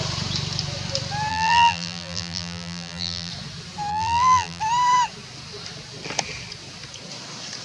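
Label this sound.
monkey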